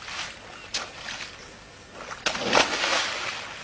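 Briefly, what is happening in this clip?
A child flopping into a shallow muddy puddle.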